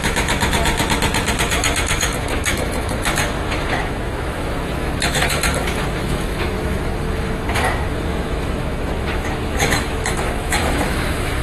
No., Liáoníng St, Taipei, Taiwan - construction
Taipei City, Taiwan, November 2012